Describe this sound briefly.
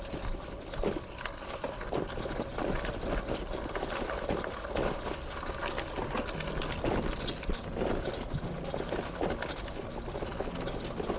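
Bicycle rolling over a rutted dirt and grass track: steady tyre and rolling noise broken by frequent irregular knocks and rattles as it jolts over bumps.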